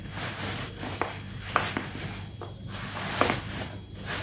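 Thin plastic shopping bags rustling and crinkling as they are folded and stuffed into a plastic bottle, with a few sharper crackles, the loudest about three seconds in.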